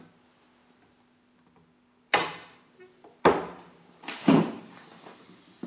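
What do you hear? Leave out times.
Wooden knocks and thuds from an upright piano's key cover being handled and closed over the keys: a few light knocks.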